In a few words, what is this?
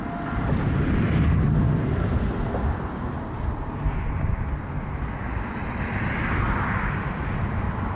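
road traffic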